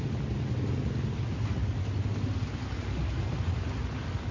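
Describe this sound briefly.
Heavy rain hissing steadily on the street, over the low running of idling vehicle engines, motorcycle tricycles close by.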